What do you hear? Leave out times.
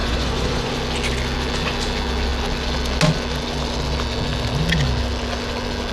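Eggs being cracked by hand into a wok of simmering rice porridge: a few sharp shell taps.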